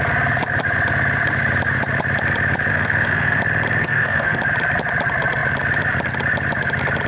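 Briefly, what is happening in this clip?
1979 Honda CX500's V-twin engine running while the motorcycle is ridden.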